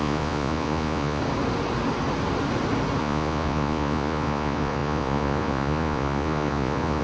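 Steady vehicle noise: an even rushing hum with no change in level and no distinct events.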